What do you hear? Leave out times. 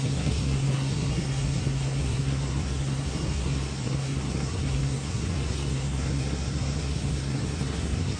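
Helicopter heard from inside the cabin in flight.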